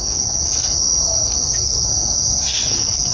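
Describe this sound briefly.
Steady, high-pitched insect chorus, cricket-like, running without a break, over a low rumble.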